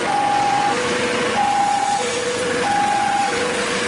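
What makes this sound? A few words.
level crossing alarm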